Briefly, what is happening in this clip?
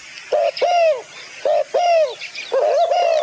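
Spotted dove cooing: short phrases of low, repeated coo notes with brief pauses between them.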